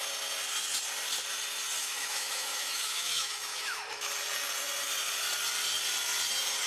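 Bosch plunge track saw running along its guide rail, cutting through a sheet of 12mm MDF, with dust extraction attached. Steady cutting noise with a brief dip about four seconds in; near the end the pitch falls as the blade winds down.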